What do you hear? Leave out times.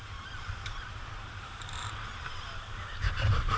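Wind buffeting an action camera's microphone and water rushing along the hull of a small sailboat under sail.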